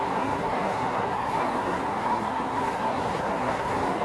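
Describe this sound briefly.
Kyoto Municipal Subway Tozai Line 50 series train heard from inside the car while running through the tunnel: a steady rumble of wheels and running noise with a whine that holds steady.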